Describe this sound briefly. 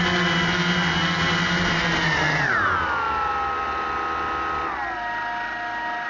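Small quadcopter's electric motors and propellers whining steadily.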